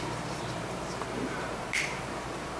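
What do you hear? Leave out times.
Three sharp finger snaps.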